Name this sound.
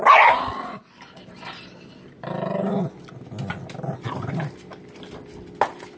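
dog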